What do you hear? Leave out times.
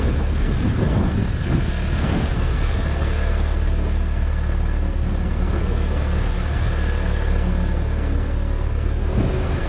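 An engine running steadily at close range, with a few faint knocks over it.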